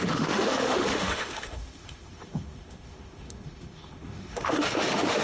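Water splashing and sloshing in two bursts of about a second and a half each, one at the start and one near the end: a speared gar thrashing at the surface beside the boat.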